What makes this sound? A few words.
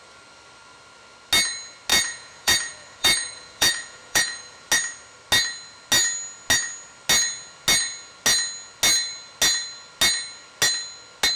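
hammer on anvil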